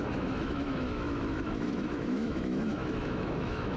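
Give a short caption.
Yamaha YZ250X two-stroke dirt bike engine running under way without a break, its pitch rising and falling again and again as the throttle is worked.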